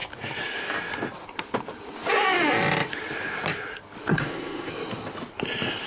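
Footsteps and handling noise of someone walking with a camera through a barge's cabin, with a short falling creak about two seconds in and a sharp knock about three and a half seconds in.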